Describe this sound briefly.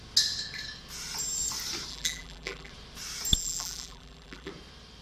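Fully automatic rotary-turntable ultrasonic welding machine cycling.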